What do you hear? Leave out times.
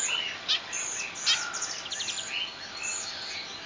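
Wild birds calling.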